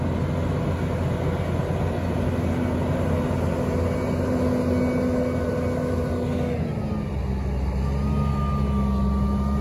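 John Deere row-crop tractor's diesel engine running steadily as it pulls a planter across the field close by. Its note drops in pitch about seven seconds in as it goes past, and a thin higher whine comes in after that.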